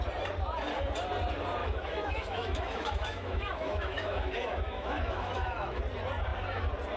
"desert" restaurant: Naso, Miranda do Douro, PT. A.Mainenti
Portugal, 10 September 2009